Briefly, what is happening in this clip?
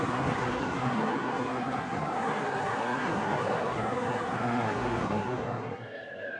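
Fire engine siren wailing in slow rises and falls, over loud engine and road noise with a steady tone underneath.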